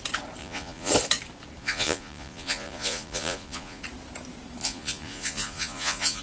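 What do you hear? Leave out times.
Close-miked eating of soft, saucy braised fish with chopsticks: irregular wet chewing and mouth clicks, with light clicks of chopsticks on the dish.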